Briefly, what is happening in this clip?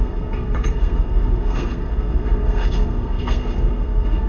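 Rustling and scraping of a foam life jacket and its nylon webbing strap being handled and fastened, over a steady low hum.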